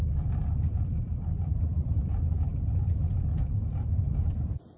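Loud, steady low rumble of a car in motion heard from inside the cabin, driving on an unpaved dirt road: road and engine noise with faint scattered ticks. It cuts off suddenly near the end.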